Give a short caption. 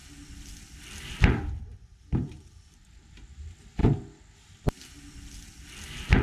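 A steel drum implodes under atmospheric pressure as the steam sealed inside condenses.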